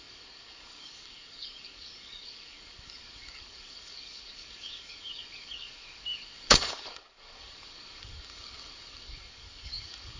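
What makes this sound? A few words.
pistol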